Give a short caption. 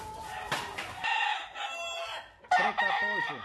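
Gamecock roosters crowing.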